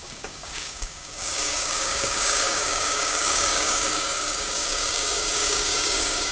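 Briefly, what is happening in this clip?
Chicken stock poured from a carton into a hot pot of sautéed bacon, onions, carrots and celery, hissing and sizzling as it hits the pan.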